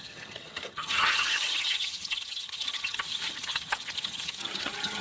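Whole spices (bay leaves, dried red chillies, cardamom and cumin) hitting hot vegetable oil in a large metal wok. A sudden loud sizzle starts about half a second in and settles into a steady sizzle with many crackles as the spices fry.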